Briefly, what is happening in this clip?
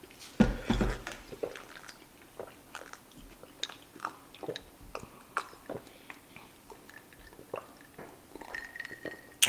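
Water pouring over ice into a drinking glass, tailing off.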